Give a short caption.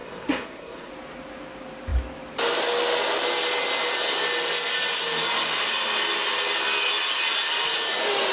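Two light knocks.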